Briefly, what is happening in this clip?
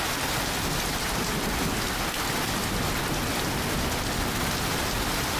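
Heavy thunderstorm rain pouring down with wind, a loud, steady rush.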